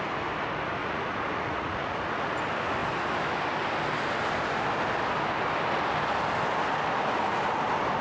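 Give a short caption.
Boeing 777F freighter's GE90 jet engines running at taxi power as it taxis: a steady rushing roar with a faint high whine that rises and falls.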